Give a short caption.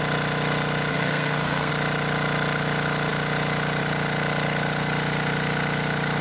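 Briggs & Stratton 10 horsepower generator engine running steadily.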